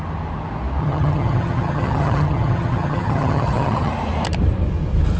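Road traffic: the low engine rumble and road noise of a motor vehicle, swelling about half a second in and easing off near the end.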